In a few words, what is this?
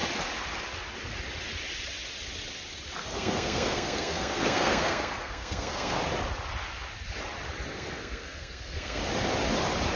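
ocean waves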